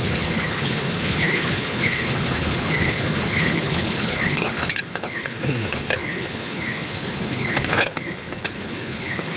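Night insect chorus: a steady high-pitched trill with a short chirp repeating about twice a second, over a steady rushing background. Midway, several sharp clicks sound as the aluminium lid of the rice pot over the wood fire is handled.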